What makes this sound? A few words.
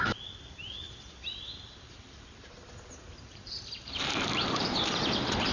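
poultry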